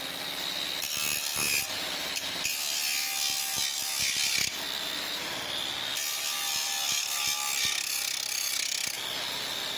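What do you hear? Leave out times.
Electric angle grinder running with an abrasive disc sanding a wood surface.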